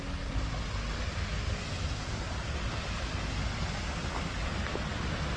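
Small forest stream, Barlundbekken, rushing over stones and across the gravel path in a steady rush of water, with wind buffeting the microphone as a low rumble.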